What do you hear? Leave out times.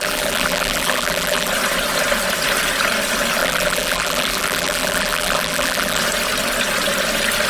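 Steady running-water ambience of a flowing stream.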